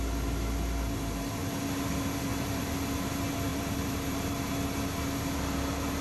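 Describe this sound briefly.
A C-17 Globemaster III's jet engines running on the ground, heard from inside its open cargo hold as a steady rushing noise with a constant hum.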